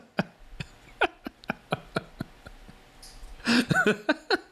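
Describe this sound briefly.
A man's wordless vocal reaction of exasperated disbelief.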